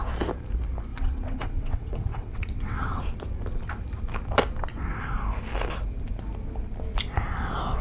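Close-miked eating: biting into and chewing curried egg, chicken and mutton by hand, with sharp mouth clicks now and then.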